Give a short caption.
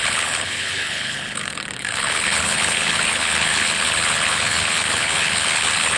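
Corded electric drill with a paddle mixer running steadily as it stirs concrete in a cardboard form tube.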